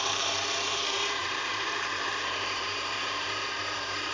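Electric kitchen machine with a mincer attachment running steadily, grinding candied chestnuts into purée: a continuous motor hum and whine.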